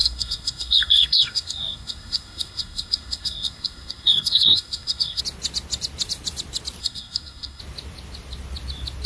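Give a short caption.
A ground-nesting songbird nestling begging for food.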